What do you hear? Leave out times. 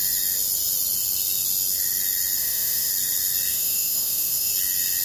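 Insects droning steadily at a high pitch.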